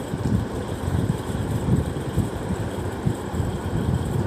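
Steady, uneven low rumble of background noise.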